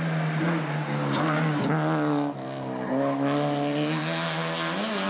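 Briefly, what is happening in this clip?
Honda Civic hatchback race car engine at high revs as it passes, with several brief dips and small glides in pitch as the driver works the throttle through a bend.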